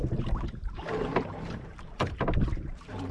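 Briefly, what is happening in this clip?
Wind buffeting the microphone and water washing against a small boat's hull at sea, with scattered irregular knocks and taps.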